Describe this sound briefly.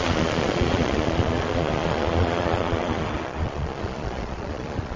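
Small ocean surf breaking and washing up the beach, with wind buffeting the microphone.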